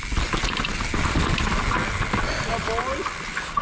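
Mountain bike (a 2019 YT Capra) riding down a rough dirt trail: tyre noise and the rattle and knocks of the bike over roots and rocks, with wind rushing on the helmet camera. The noise eases just before the end as the bike slows.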